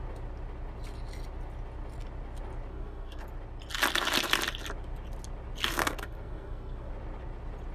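Small stones and sand tipped out of a plastic toy dump truck's bed, spilling and clattering onto gravel about four seconds in, with a shorter spill about two seconds later.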